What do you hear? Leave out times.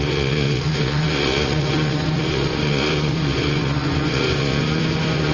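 Multirotor drone's electric motors and propellers droning steadily in flight, a steady hum with a strong low tone and fainter higher tones over a rushing haze.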